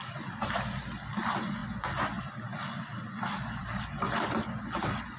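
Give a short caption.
Wooden spoon stirring and tossing sauce-coated penne with chicken in a nonstick pan.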